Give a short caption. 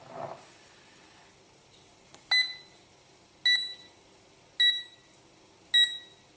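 A metal calorimeter can clunks and scrapes as it is moved on the table.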